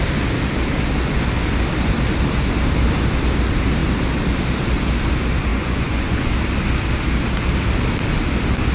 頭城鎮大坑里, Yilan County - Streams to the sea
Streams to the sea, Sound of the waves
Sony PCM D50+ Soundman OKM II